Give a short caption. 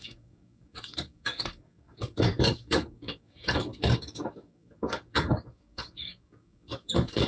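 Irregular clicks, taps and light knocks of the metal parts of a vintage mini balance scale being handled, fitted together and screwed down by hand.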